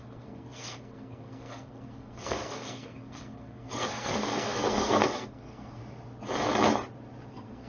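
Close-up eating sounds of a person eating instant ramen: a string of short breathy mouth noises and, midway, a louder one lasting about a second and a half.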